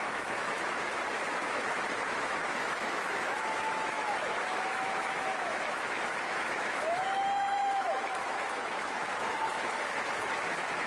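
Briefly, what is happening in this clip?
A large audience applauding steadily.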